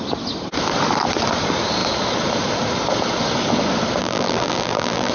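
Steady outdoor background hiss, such as wind or distant traffic, with a short cluster of clicks about a second in and a few faint ticks after.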